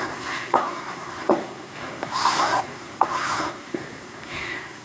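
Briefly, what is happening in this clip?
Chalk writing on a blackboard: a string of sharp taps as the chalk meets the board, with short scratchy strokes in between.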